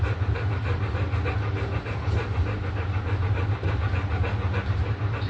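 A dog panting in quick, even breaths, over a steady low hum.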